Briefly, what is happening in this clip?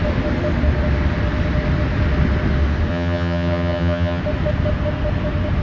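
Düwag GT8S tram standing at a stop.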